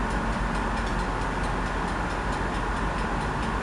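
Low steady hiss of background noise with faint, regular ticking at about four ticks a second.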